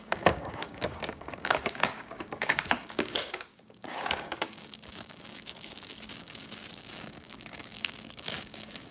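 Clear plastic wrapping crinkling and crackling as it is handled and pulled off a figure and its plastic stand, in quick irregular crackles, with a short lull about three and a half seconds in and quieter crinkling after it.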